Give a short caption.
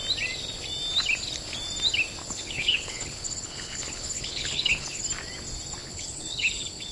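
Forest ambience: a steady, high insect drone with birds chirping over it in many short, falling chirps.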